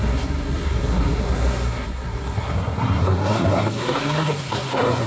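Engines labouring up a steep dirt climb: first a light box truck's engine running low and steady, then a small hatchback's engine revving, its pitch rising and falling as it climbs.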